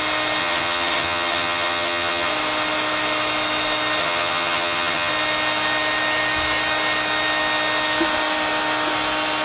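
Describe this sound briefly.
Handheld hair dryer running steadily on its high 'turbo' setting: a constant whirring motor hum over rushing air.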